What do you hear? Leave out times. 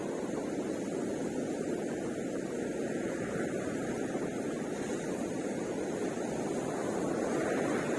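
Ocean surf breaking on a sandy beach.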